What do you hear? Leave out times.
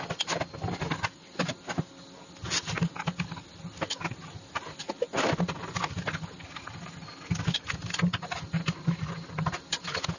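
Irregular light metal clicks, clinks and scrapes of a screwdriver backing out screws from a switching power supply's sheet-metal case and of the cover being handled and lifted off.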